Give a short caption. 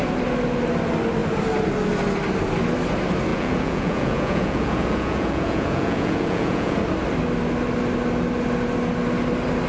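Interior of a Volvo B7TL double-decker bus under way: the diesel engine and ZF automatic gearbox running under road rumble.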